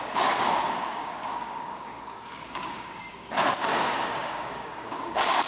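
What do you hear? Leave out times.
Racquetball rally.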